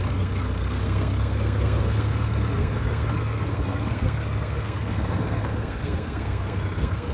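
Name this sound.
tractor engine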